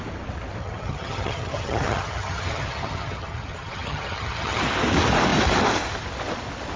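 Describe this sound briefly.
Small waves washing on a beach under wind noise on the microphone.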